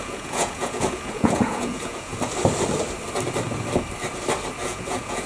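A hand gimlet twisted by its shank into cardboard backing board to bore a small hole, giving irregular small clicks and scratches as it bites.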